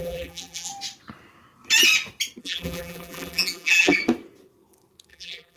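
Budgerigar chicks inside a metal nest box giving shrill screaming calls in short bursts, the loudest about two and four seconds in, along with clicks from the box's metal door being handled.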